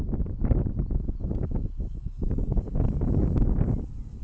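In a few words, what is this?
wind noise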